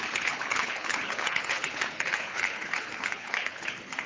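Audience applauding: dense hand-clapping that fades out near the end.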